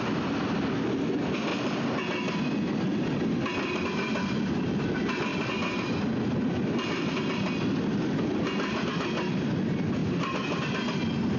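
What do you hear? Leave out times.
Freight train cars (autoracks and covered hoppers) rolling past close by.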